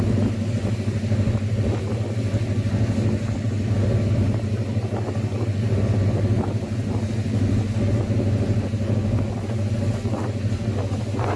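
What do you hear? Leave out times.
A steady, low engine drone from a moving vehicle running at constant speed, with a deep hum and fainter higher tones above it.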